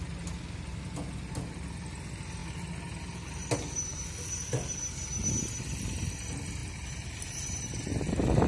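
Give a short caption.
An engine running steadily with a low hum.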